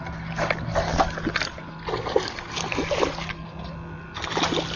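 Water splashing and knocking at irregular moments around a small flat-bottomed skiff, over a steady low hum.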